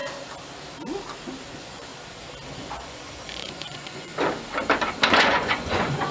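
Narrow-gauge steam locomotive hissing steam around its running gear, with louder irregular gusts of escaping steam from about halfway through. Near the end a loud, steady pitched tone starts.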